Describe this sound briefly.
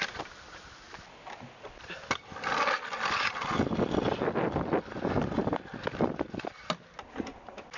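Freestyle scooter wheels rolling on concrete, with many sharp clacks and knocks as the deck and wheels hit, grind and land on ledges and ramps.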